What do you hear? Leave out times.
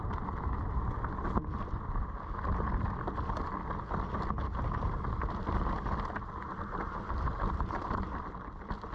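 Bike descending a rocky trail, heard from a camera riding along: continuous wind and rumble with constant rattling and knocks as the wheels go over rocks.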